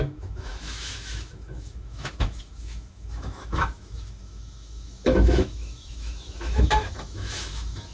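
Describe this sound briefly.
A wooden shelf board being handled and fitted onto metal shelf brackets: scattered knocks, clunks and wood-on-wood rubbing, irregular and a few of them sharp.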